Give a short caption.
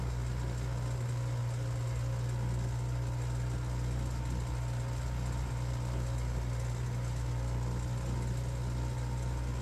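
Boat motor running at a steady speed, a constant low drone that does not change.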